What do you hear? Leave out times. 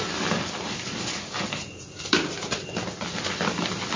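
Hands squeezing and crumbling dry reformed gym chalk blocks into powder.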